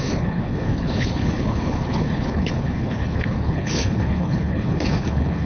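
Steady low background rumble with a few small clicks and short rustles, one sharper click about five seconds in.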